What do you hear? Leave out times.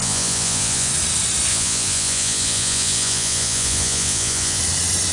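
Aerosol can of Plasti Dip rubber coating spraying with a steady hiss as it is swept across a car's front grille and bumper.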